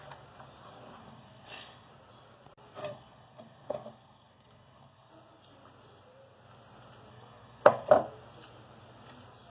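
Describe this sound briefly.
Scattered small clicks and taps of a spatula and a pot of homemade paste being handled and mixed.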